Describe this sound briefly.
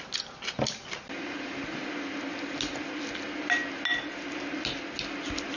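A wooden spoon mixes seasoned ground beef in a glass bowl, with scattered clinks against the glass.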